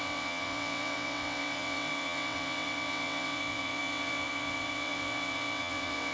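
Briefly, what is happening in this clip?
Handheld hair dryer running steadily, a rush of air with a steady whine over it, blowing on an action figure's plastic head and kick pad to soften the plastic.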